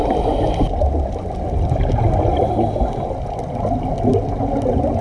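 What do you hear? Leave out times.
Muffled underwater sound: a steady watery rush that swells unevenly, with gurgling from scuba divers' exhaled bubbles.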